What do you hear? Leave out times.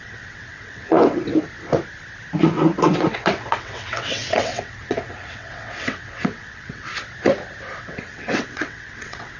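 Hands handling cardboard DVD packaging: a case sliding into its box sleeve, with scattered taps, rubbing and rustling. A few sharp knocks stand out.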